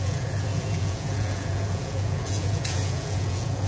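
A steady low hum with a rushing noise behind it, and two faint light clicks about two and a half and three seconds in.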